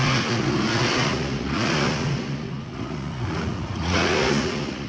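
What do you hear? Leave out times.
Monster trucks' supercharged V8 engines revving hard over and over, the pitch rising and falling with each blip of the throttle.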